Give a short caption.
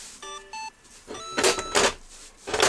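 Plastic snap-fit latches of a BenQ GW2283 monitor's rear case clicking free one after another as the back cover is pried off by hand: a series of sharp snaps, with brief scraping of plastic in between.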